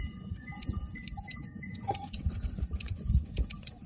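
Goat shearing by hand: many short sharp clicks and snips of shears cutting through goat hair, with brief high clinks, over a low rumble of wind on the microphone.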